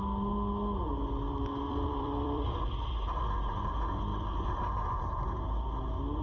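Race car engine heard from inside the cockpit, running hard. Its note drops about half a second in as the car eases off into the turn, stays low, then climbs back up near the end as it accelerates out.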